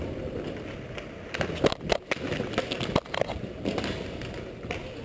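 Inline hockey skates rolling over the rink floor, with a flurry of sharp clacks and knocks from sticks and bodies about one and a half to four seconds in.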